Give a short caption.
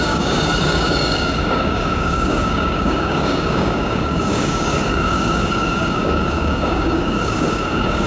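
R179 New York City subway train pulling out and running past along the platform: a steady rumble of wheels on rail with a steady high-pitched squeal throughout.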